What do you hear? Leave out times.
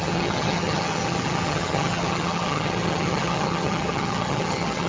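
A heavy vehicle's engine running steadily at an even speed, a low continuous hum with no change in pitch or level.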